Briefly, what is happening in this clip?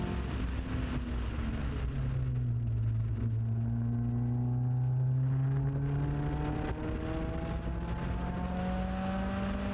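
Race car's engine heard from an on-board camera mounted outside the car during a track lap.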